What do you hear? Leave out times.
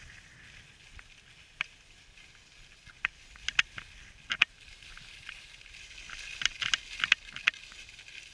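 Skis sliding and carving over groomed snow: a scraping hiss that swells and eases through the turns.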